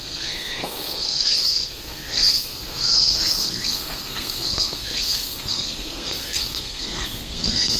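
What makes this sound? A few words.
cicada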